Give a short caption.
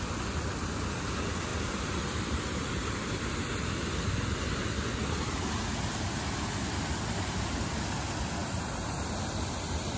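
Steady rushing wind and road noise from a moving vehicle, even and unbroken.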